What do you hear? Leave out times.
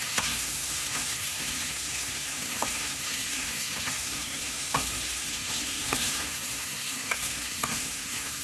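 Napa cabbage, chicken and potatoes sizzling in a frying pan as they are stir-fried.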